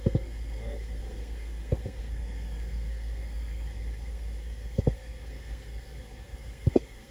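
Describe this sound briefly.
A football being struck during goalkeeper drills.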